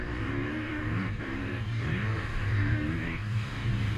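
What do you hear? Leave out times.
Motocross bike engines revving, their pitch rising and falling over and over as they accelerate and shut off, with more than one engine at a time.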